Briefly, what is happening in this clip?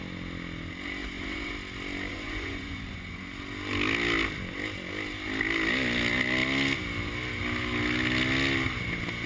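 Dirt bike engine under way. Its pitch repeatedly climbs as the throttle opens and falls away again, in a series of louder surges.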